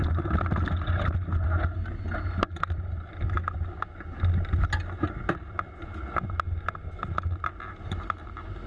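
Speedway motorcycle engine running at low revs as a steady low drone, with irregular sharp clicks from about two and a half seconds in.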